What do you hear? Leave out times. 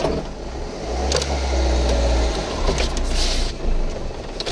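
Car driving uphill, heard from inside the cabin: steady engine and road rumble.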